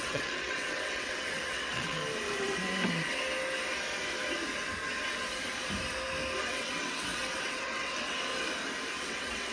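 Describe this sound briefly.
Electric carpet scrubbing machine running steadily with its motor hum and brushes working the carpet.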